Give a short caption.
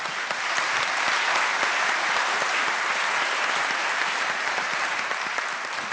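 Audience applauding.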